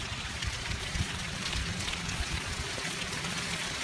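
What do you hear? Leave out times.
Steady rain falling onto fallen leaves and wet ground, an even patter with no breaks.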